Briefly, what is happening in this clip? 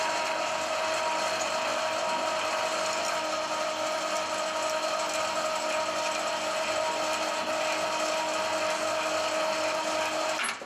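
Electric wire-rope hoist motor of a mini roof crane running steadily, a hum with a high whine, as it winds up its cable and hauls a loaded wheelbarrow up from below.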